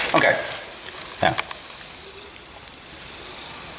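A spoken "okay" and one short vocal sound, then quiet room tone with no distinct mechanical sound.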